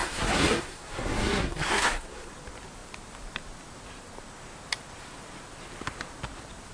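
Footsteps in snow, about one step a second, the last one about two seconds in. A few faint ticks follow.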